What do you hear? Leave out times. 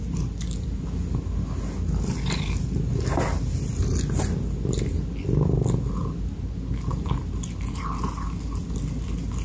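A domestic cat purring low and steady, with faint licking and chewing of paté wet cat food from a ceramic bowl.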